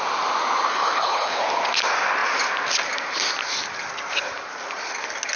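Steady rushing road and traffic noise heard from a bicycle, easing off in the second half, with two short sharp sounds about one and a half and two and a half seconds in.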